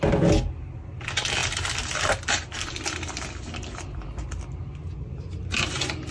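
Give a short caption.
Scattered light clicks and taps, some in quick little runs, with short rustling bursts.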